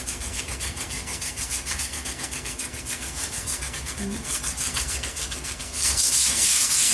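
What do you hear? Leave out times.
Fingers rubbing dried masking fluid off watercolour paper, in rapid strokes.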